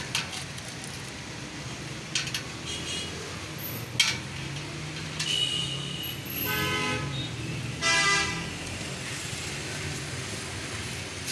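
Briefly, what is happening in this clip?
Road traffic running steadily, with a few short vehicle-horn toots.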